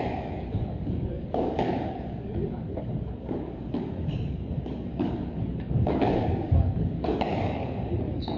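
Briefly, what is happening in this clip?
A squash rally.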